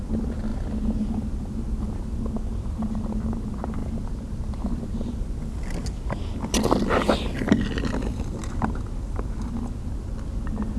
Ice skater on frozen lake...a solitary guy was ice skating around and around in a circle...in fresh powdery dry snow on the frozen solid lake...my 1st perspective was to the side, 2nd perspective was inside his circle...
강원도, 대한민국, 10 January 2021, 13:00